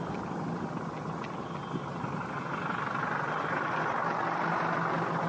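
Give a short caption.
Car running, heard from inside the cabin.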